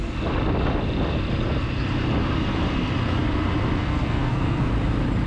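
Street ambience at first, then, about half a second in, a motorcycle underway on a town road, heard from on the bike: a steady engine and road rush with a lot of low rumble.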